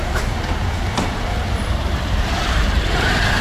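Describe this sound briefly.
Street traffic noise: car and scooter engines running close by in a steady low rumble, with faint higher sounds drifting in and out over it.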